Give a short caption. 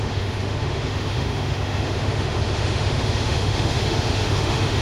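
Covered hopper cars of a grain train rolling past with a steady rumble over the rails. Underneath runs the low hum of the approaching distributed-power diesel locomotive, growing louder.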